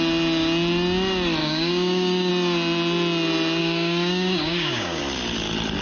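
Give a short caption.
Stihl MS261C two-stroke chainsaw running at full throttle through a log.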